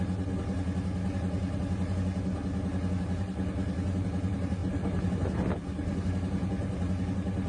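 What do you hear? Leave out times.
Ford 302 V8 in a 1987 Ford Ranger idling steadily, still warming up after a cold start.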